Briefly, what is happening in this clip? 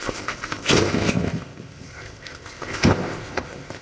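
Cardboard shipping box being opened and torn apart by hand: rustling and ripping.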